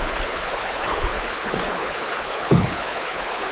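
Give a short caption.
River rapids rushing, a steady even hiss of water throughout.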